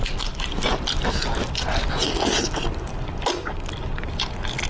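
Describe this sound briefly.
Close-miked wet chewing and lip-smacking of sticky, gelatinous braised pig trotters.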